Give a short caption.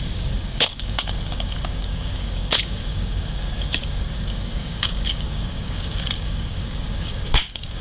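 Rotten goose eggs being broken open, with about a dozen sharp pops and cracks at uneven intervals.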